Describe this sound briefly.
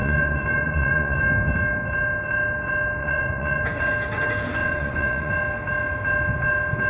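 Railroad crossing warning bell ringing steadily, the crossing signal still active after the train has cleared.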